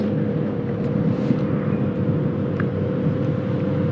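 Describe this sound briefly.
A steady low mechanical hum with one constant mid-pitched tone running through it, and a few faint ticks.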